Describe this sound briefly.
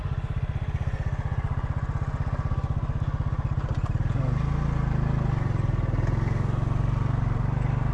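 Small motorcycle engine running as the bike is ridden along a rough dirt farm track, heard from on the bike.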